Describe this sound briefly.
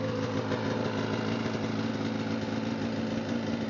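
Turbocharged Polaris RMK 800 snowmobile's two-stroke twin idling steadily on its first start-up of the season after sitting all summer.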